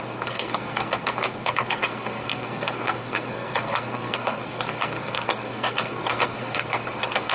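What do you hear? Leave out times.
Computer keyboard keys being pressed at a sign-in prompt: a few separate key presses.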